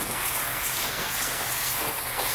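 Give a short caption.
Steady hiss and splash of water from a high-flow pressure washer wand spraying across concrete. The wide, low-pressure tip gives a soft, full spray.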